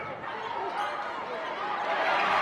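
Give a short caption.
Basketball dribbled on a hardwood gym floor over the chatter of a crowd in the bleachers.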